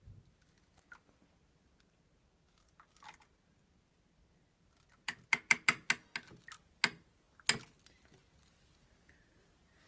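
A quick run of about eight sharp clicks and clinks over a second and a half, then one more, as indium metal is put into a small glass beaker of melted gallium, hard pieces knocking against the glass. A few faint ticks come earlier.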